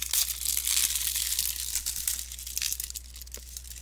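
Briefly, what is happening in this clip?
Plastic shrink-wrap being picked at and peeled off a DVD case: intermittent crinkling and tearing, with a few sharp clicks, over a steady low hum.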